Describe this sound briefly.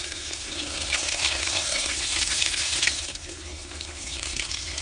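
A jet of water spraying onto a buffalo's back and splashing off its hide onto the ground, a hiss that swells and eases as the stream moves over the animal.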